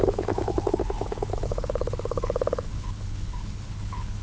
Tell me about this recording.
common frogs and common toads in a garden pond ... xlr sass on tripod to zoom h5 ... bird call ... distant tawny owl 01:17:00 plus ... unattended time edited extended recording ...